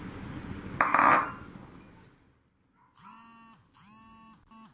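A glass bowl clinks sharply against a hard surface about a second in, after a little handling rustle. From about three seconds there is a run of short buzzing tones, each held at one pitch for well under a second.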